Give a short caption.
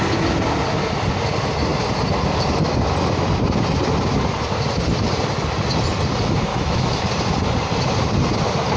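Electric-locomotive-hauled passenger train passing close by.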